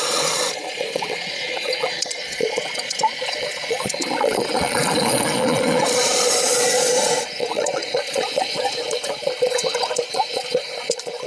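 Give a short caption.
Scuba diver breathing through a regulator underwater.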